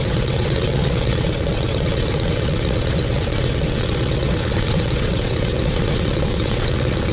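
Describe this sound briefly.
Seven-cylinder Jacobs R-755-B2 radial engine of a 1959 Cessna 195B running at a steady idle, its propeller turning.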